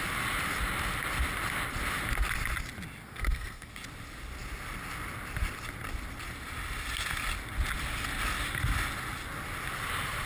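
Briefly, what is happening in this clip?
Skis hissing and scraping over snow during a downhill run, the hiss swelling and fading with the turns, with a few sharp knocks along the way.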